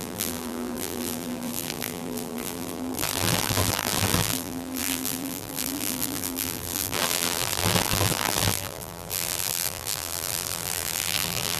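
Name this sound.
footsteps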